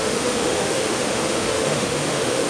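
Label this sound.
flood river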